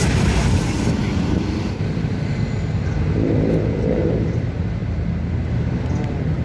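City road traffic: vehicle engines running and passing along a busy street.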